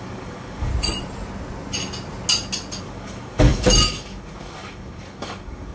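Dishes and cutlery clinking and knocking in a kitchen: a few separate clinks, the loudest pair about four seconds in.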